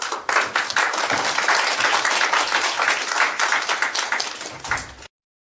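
Congregation applauding, many hands clapping together, which cuts off suddenly about five seconds in.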